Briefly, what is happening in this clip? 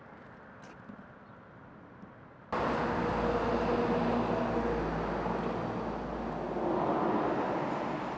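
Street sound with cars passing: noise swells up and fades away several times.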